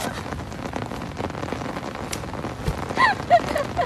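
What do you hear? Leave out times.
Steady rain falling on wet pavement.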